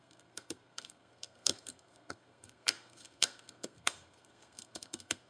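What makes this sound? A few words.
laptop keyboard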